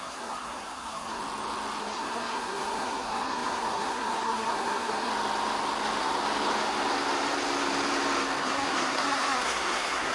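Tank engines running steadily: a dense mechanical drone with a low hum that shifts up in pitch about halfway through.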